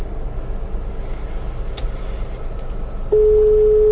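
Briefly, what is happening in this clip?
Telephone ringback tone playing through the car's speakers as an outgoing call rings.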